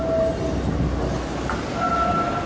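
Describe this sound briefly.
Vintage Belgian coast tram running along street track toward the listener: a steady low rumble with a few sharp clicks over the rails and several short, high-pitched tones.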